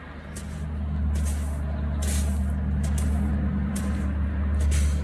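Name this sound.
vehicle engine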